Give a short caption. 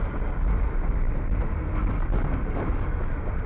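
Freight train of open-top hopper cars rolling past close by: a loud, steady rumble and clatter of steel wheels on the rails.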